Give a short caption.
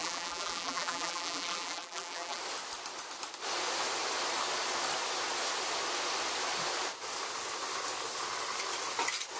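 Steady hissing spray noise with no pitch, stepping abruptly louder or softer several times.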